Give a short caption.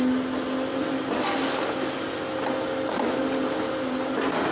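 Volvo EC750E HR demolition excavator running steadily under hydraulic load, its hum stepping in pitch now and then, while its demolition shear bites into steel beams. A few sharp metallic cracks and clanks stand out.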